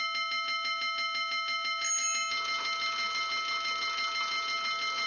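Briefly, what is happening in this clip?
Railway crossing warning bell of the Dutch kind, ringing rapidly and steadily.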